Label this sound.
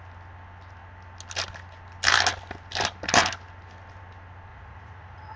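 card pack wrapper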